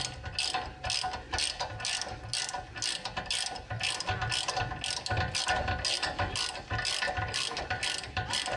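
Hand ratchet wrench clicking steadily, about three clicks a second, as a rear shock bolt is turned by hand.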